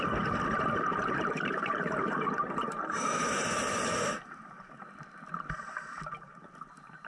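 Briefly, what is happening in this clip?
Scuba regulator breathing underwater: four short hissing inhalations through the demand valve.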